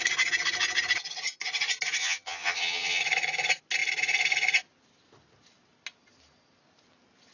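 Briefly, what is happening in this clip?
Hand rasping and scraping on a pressed-steel toy truck part.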